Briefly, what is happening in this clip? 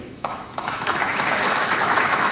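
Applause dies away.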